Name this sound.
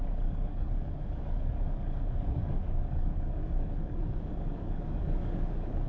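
vehicle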